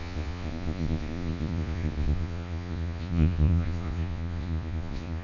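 A 2020 Yamaha YZF-R3's 321 cc parallel-twin engine idling steadily.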